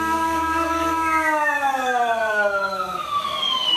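A singer holds a long note over a low instrumental chord. The chord drops away about one and a half seconds in, and the voice slides steadily down in pitch until the end.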